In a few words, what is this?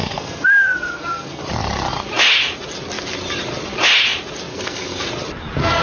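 roar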